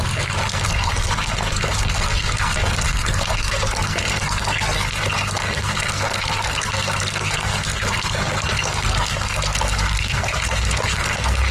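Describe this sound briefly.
Water trickling and splashing steadily into a garden koi pond, with a low steady hum underneath.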